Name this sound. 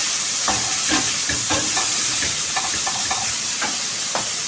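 stirring spatula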